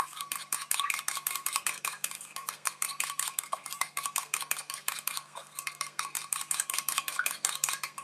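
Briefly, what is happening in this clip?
Small wire whisk stirring a liquid in a stainless steel bowl: faint, rapid light clicking of the wires against the metal.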